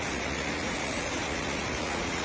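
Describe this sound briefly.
A flash-flood torrent of muddy water rushing past, a steady, unbroken noise of running water.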